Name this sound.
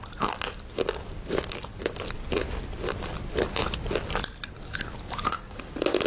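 eating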